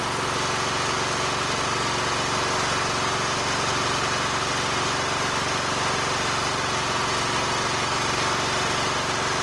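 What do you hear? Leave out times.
John Deere LT150 lawn tractor's Kohler engine running steadily, just back together after a cylinder head gasket job.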